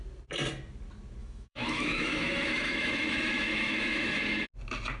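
Electric stand mixer running steadily for about three seconds, starting with a short rising whir and cutting off suddenly. Before it, two short clicks sound near the start.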